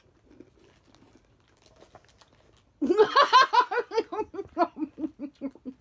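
A woman bursts out laughing about two and a half seconds in, a quick run of ha-ha pulses that slow and drop in pitch over about three seconds. Before it there are only a few faint clicks.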